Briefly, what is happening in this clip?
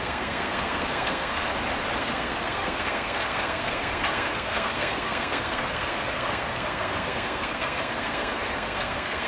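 Steady rain falling on a corrugated tin roof: an even, unbroken hiss of many drops, with water streaming off the roof edge.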